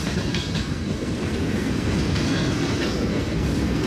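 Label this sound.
freight train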